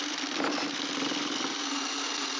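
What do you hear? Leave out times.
Cordless drill running steadily under load, spinning an ear of corn to grate its kernels, a motor hum over a dense grating hiss.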